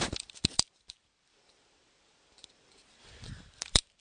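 Handling noise from the camera being covered and moved: a cluster of clicks and rustles in the first second, then near quiet, then another rustle and a sharp click near the end.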